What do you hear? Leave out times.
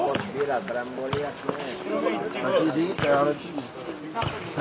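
A nohejbal ball being played in a rally on a clay court: about five sharp, short hits.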